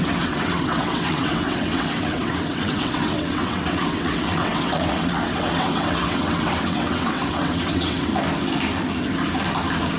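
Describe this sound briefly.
Water running steadily from a wall-mounted tap into a copper bathtub, a thin stream splashing into shallow water.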